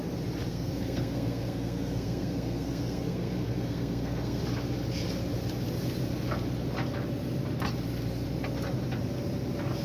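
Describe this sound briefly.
Hydraulic excavator's diesel engine running steadily under digging load, heard from the operator's cab. Scattered short clanks and knocks as the bucket digs into wet soil and rock.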